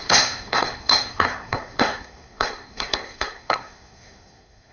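Hammering: a quick, uneven run of sharp blows, about three a second, each with a short ring, stopping about four seconds in.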